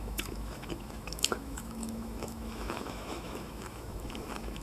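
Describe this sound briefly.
Biting into and chewing a fresh strawberry coated in whipped cream, picked up close by the microphone: many small wet mouth clicks and smacks.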